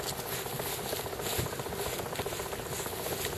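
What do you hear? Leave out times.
A pit bull puppy gnawing and tugging at a dry fibrous husk, its teeth making scattered scratchy crackles and clicks, over a steady low hum.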